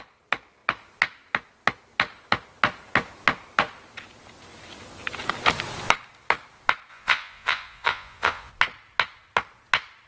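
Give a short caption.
Wooden stakes being driven into the ground with a wooden club.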